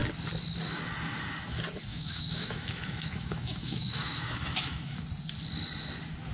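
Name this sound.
goat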